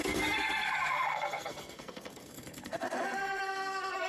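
A stick whacking a paper piñata, one sharp hit at the start, followed by excited, high-pitched voices calling out.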